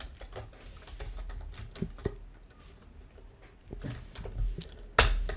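Typing on a computer keyboard: irregular key clicks, with one louder click near the end.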